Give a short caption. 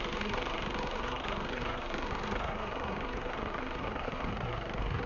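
Four-wheel-drive tractor's diesel engine running steadily at idle, heard close up.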